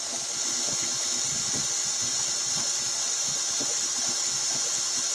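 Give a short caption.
Cordless drill running steadily under load, spinning a spool of fishing line on a wooden chopstick in its chuck to wind the line on tight: a continuous motor whir with a high hiss.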